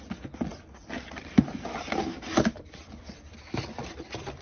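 Cardboard box being handled and its flaps pulled open: irregular light knocks, scrapes and rustles of cardboard, with one sharp tap about one and a half seconds in.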